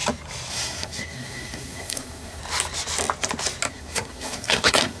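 Someone eating cookies-and-cream cake close to the microphone: chewing and the small clicks and scrapes of a spoon working the cake, with a cluster of three louder clicks near the end.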